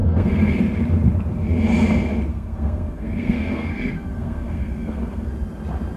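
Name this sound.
breathing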